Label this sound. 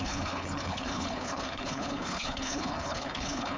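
stationary engine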